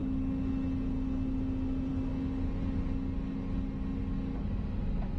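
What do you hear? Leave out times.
Volvo EC220 excavator's diesel engine running steadily, heard from inside the cab.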